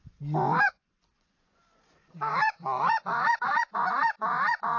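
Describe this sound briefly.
A hand-blown goose call imitating Canada goose honks to draw in a passing flock.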